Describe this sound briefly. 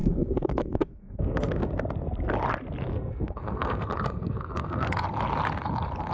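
Muffled underwater sound from a camera submerged over a coral reef.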